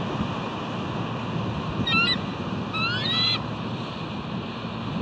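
Bald eagle calling: a short burst of high, chattering notes about two seconds in, then a longer run of rising, piping notes that ends about three and a half seconds in. Under it runs a steady rush of wind and surf.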